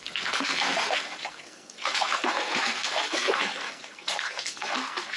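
Water splashing and sloshing in a hole cut through the ice, in irregular bursts, easing off briefly just before two seconds in and again about four seconds in.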